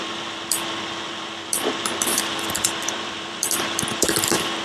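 Computer keyboard keystrokes and clicks, scattered and quiet, bunched in two short flurries, about two seconds in and again near the end, over a faint steady hum.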